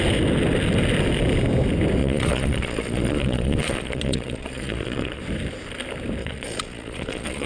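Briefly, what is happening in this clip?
Wind buffeting the microphone and a mountain bike's tyres rolling and rattling over a dirt trail at downhill speed.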